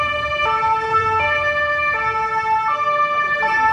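German two-tone siren (Martinhorn) of an approaching Red Cross ambulance, switching between a high and a low tone about every three-quarters of a second.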